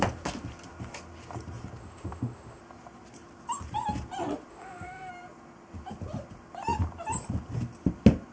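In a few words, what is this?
puppy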